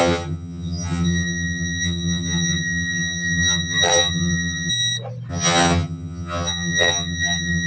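ANENG M118A multimeter's continuity buzzer giving a steady high beep while its probes bridge two commutator bars of a vacuum-cleaner motor armature, a sign of near-zero resistance (about 0.06–0.08 ohm) and an unbroken winding between those bars. Two long beeps: one starting about a second in and lasting about four seconds, another from about seven seconds in, with small clicks of the probe tips on the copper bars.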